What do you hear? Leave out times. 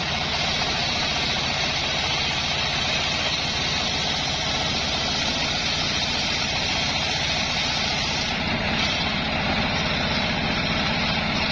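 Stationary single-cylinder diesel engine running steadily under load, driving a homemade circular saw that rips lengthwise through a coconut-palm log, with a continuous sawing hiss over the engine note.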